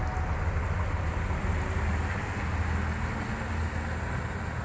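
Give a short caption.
Heavy diesel truck loaded with wood pulling uphill past at close range, its engine running in a low steady drone under load.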